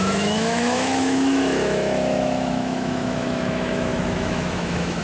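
Chevrolet Camaro ZL1's supercharged V8 accelerating hard, its note rising in pitch for about two seconds. The note then levels off and holds steady as the car pulls away.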